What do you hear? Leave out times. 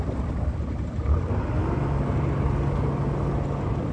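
Boat engine running steadily at low cruising speed.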